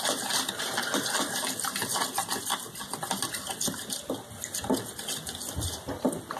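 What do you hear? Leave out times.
Metal wire whisk beating a watery slime mixture in a plastic bowl: rapid, uneven clicking and tapping of the wires against the bowl as it is stirred hard.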